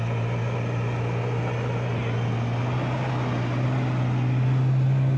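Suzuki Samurai's engine running hard under load as it climbs through deep snow with its wheels spinning, its pitch and loudness rising a little near the end.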